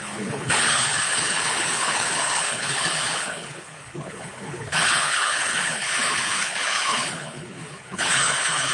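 High-speed rotary carving tool grinding into rosewood in several bursts of a few seconds each. Its hissing whine cuts in and drops out between passes.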